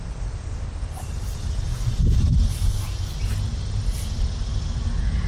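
Outdoor summer ambience: insects chirping steadily in the grass over a low rumble, which swells briefly about two seconds in.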